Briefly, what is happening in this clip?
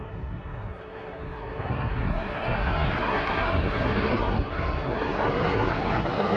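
Boeing 747-8 freighter's four GEnx turbofan engines on final approach, growing louder as the jet passes close by.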